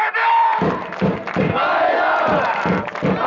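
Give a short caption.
A football supporters' section singing a chant together, with rhythmic clapping.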